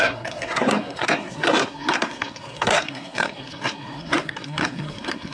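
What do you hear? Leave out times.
Crunching and chewing of a crumbly white chalky block.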